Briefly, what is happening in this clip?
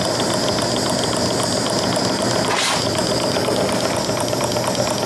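Miniature air-cooled Stirling engine running, just started on torch heat, its flywheel turning with a fast, even ticking, over the steady hiss of a butane pencil torch flame on its hot cylinder.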